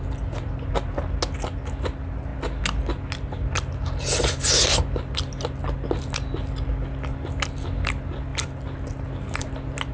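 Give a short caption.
Close-miked eating of chicken liver and gizzard curry with rice and raw green vegetable stems.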